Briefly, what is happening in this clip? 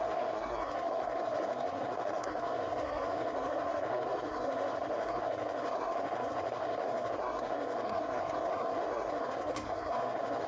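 Honda XR600's single-cylinder four-stroke engine idling steadily.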